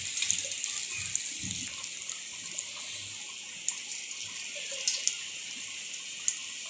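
Wet bread-and-flour dough fritters deep-frying in hot oil in a kadai: a faint steady sizzle with small scattered crackles and pops.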